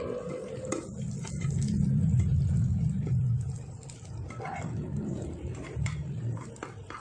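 Rolled egg omelette frying in oil in a pan, with a metal spatula scraping and tapping against the pan as it rolls and turns the omelette. Several sharp clicks come over the frying noise.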